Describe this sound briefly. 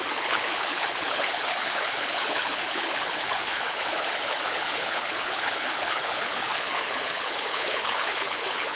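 Shallow creek running over stones: a steady rush of water.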